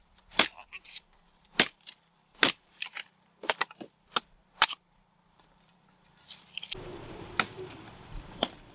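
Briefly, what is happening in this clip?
A knife chopping sugarcane stalks.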